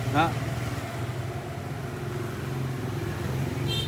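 Zenoah GE2KC backpack brush cutter's small two-stroke engine idling steadily.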